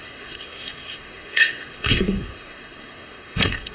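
Three short handling sounds from small fittings being worked by hand: a sharp click about one and a half seconds in, then a knock with a brief low thud half a second later, and another knock near the end.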